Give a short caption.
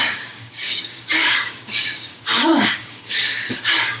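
A woman breathing hard from exertion during a high-intensity dumbbell workout.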